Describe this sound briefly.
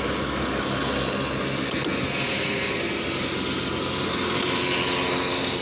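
Steady running noise of a car, heard from inside the cabin, with a few light clicks and knocks along the way.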